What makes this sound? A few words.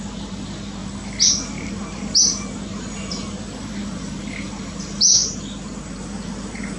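monkey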